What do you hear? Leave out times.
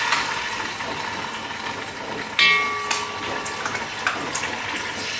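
Tomato paste sizzling as it goes into hot sunflower oil in the pot.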